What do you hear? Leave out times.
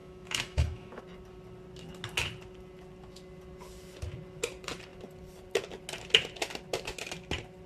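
Scattered clicks and light knocks of condiment dispenser bottles with metal pour spouts being handled and set into a plastic basket.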